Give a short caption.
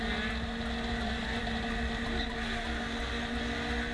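Sport-bike engine running at a steady cruising speed, holding one even pitch, with wind and road noise from riding at highway speed.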